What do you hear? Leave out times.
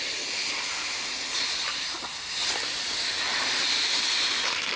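A man blowing hard through a plastic straw into a toy's bag to inflate it.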